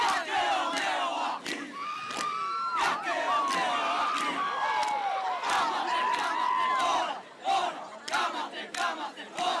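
Crowd of students screaming and cheering, many high-pitched shrieks overlapping, with sharp claps throughout.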